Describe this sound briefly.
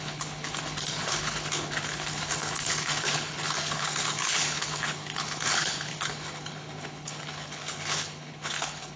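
Aluminium foil crinkling and crackling as hands squeeze and shape a crumpled foil figure.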